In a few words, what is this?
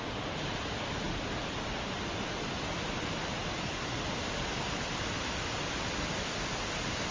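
waterfall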